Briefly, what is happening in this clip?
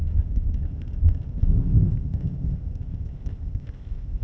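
Wind rumbling on the microphone of a moving e-bike on an off-road trail, with scattered light ticks and rattles throughout.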